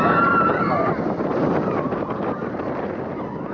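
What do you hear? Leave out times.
Riding a small steel roller coaster: wind rushing over the microphone and the cars running along the track.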